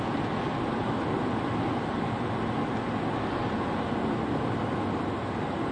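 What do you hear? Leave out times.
Steady cabin noise inside a Volkswagen Jetta Hybrid at about 70–80 km/h: road and wind noise mixed with the climate-control air blower. The hybrid powertrain itself is quiet while the car recuperates, charging its battery.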